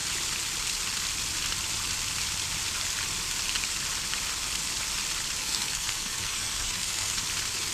the fountains at local cultural center. the recording has three parts. 1. accoustic, 2. accoustic + electromagnetic field, 3. electromagnetic field (the work of pump motors)